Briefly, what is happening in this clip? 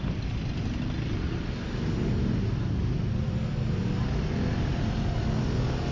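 Yamaha NMAX 155 scooter being ridden in town traffic: a steady mix of its single-cylinder engine and road and wind noise on the rider's microphone.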